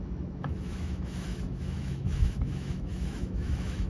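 Paint roller pushed back and forth over a sheet of plywood, giving a soft rubbing swish with each stroke, about three a second. One low thump about two seconds in.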